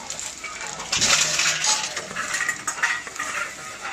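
Clinking and rattling of empty deposit bottles inside a reverse vending machine as it takes them in, irregular, with a busier stretch about a second in.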